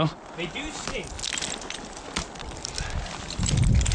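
Ice-tool picks and monopoint crampon front points striking into firm ice: several sharp, scattered chops, two of them louder than the rest.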